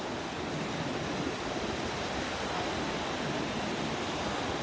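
Steady rush of ocean surf with wind buffeting the microphone.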